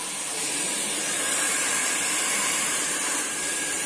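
A handheld hair dryer running steadily: an even blowing hiss with a faint steady whine.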